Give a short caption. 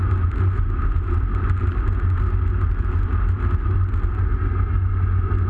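Steady low wind rumble buffeting the microphone of a camera mounted on a moving road bike, with the rolling hum of the bike's tyres on asphalt.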